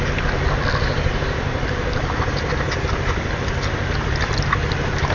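Two goats drinking from a basin, with faint, irregular slurping clicks over a steady low rumble.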